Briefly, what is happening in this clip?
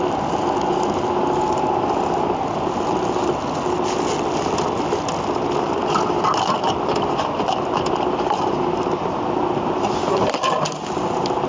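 A steady mechanical hum with a low held tone over background noise.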